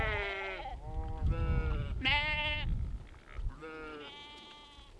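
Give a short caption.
Sheep and lambs bleating: six or seven wavering calls one after another, some overlapping.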